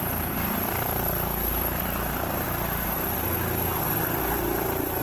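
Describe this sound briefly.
Air ambulance helicopter, an AgustaWestland AW169, lifting off from a low hover and climbing away. Its rotors and twin turbines run loudly and steadily, with a constant high turbine whine.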